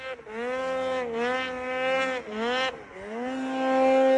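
Two-stroke mountain snowmobile engine revving up and down in quick throttle blips, about two a second, while riding in deep powder. Near the end it climbs to a steady high rev and holds there.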